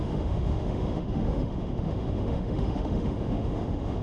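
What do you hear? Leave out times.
Steady wind buffeting on a roof-mounted camera's microphone, mixed with the road noise of a Toyota Tundra pickup driving downhill.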